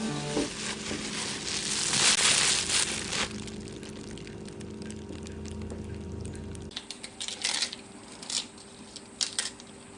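Plastic bag crinkling loudly as the bag of dough is handled and set down, over a steady low hum that stops about six and a half seconds in. Near the end come a few short crisp snaps of lettuce leaves being torn into a bowl.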